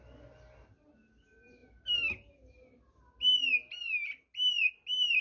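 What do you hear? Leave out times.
Thick-billed opior (opiyor paruh tebal) singing.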